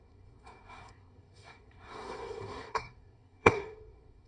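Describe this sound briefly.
Glass jars clinking and knocking against each other and the worktop as they are moved and packed by hand with marinated shrimp, with scattered quieter handling noises in between.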